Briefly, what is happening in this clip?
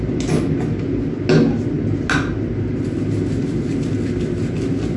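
Steady low hum of a small tiled room.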